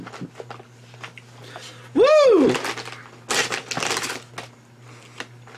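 A man lets out one loud 'woo' that rises and falls in pitch, reacting to the heat of a spicy Szechuan chicken potato chip. Around it are small crinkles and clicks, and a short breathy burst follows about a second later.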